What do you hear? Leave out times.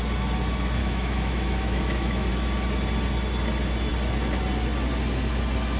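Tow truck's engine running steadily, a low constant rumble with a faint hum over it.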